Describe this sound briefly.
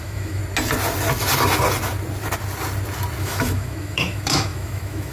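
Flatbread being handled in a non-stick frying pan on the stove.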